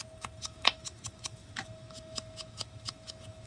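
Quick, light taps and clicks of a small ink pad being dabbed around the edges of a paper piece, a few per second and uneven in strength, over a faint steady hum.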